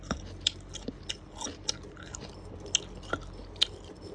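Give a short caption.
Close-up crunching and chewing of fresh green jujubes.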